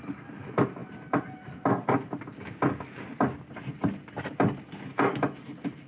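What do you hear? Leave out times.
Irregular metallic clicks and knocks of hand tools turning and seating the fixing screws of a washing machine's gearbox in its steel mounting plate.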